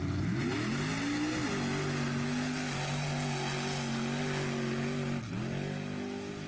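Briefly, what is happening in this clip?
Big block Ford V8 of a one-ton mud bog truck running at high revs under full throttle.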